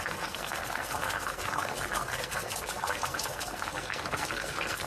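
Thick chicken curry and rice stew bubbling well in a stainless steel pot on the hob: a steady run of small pops and bubbles.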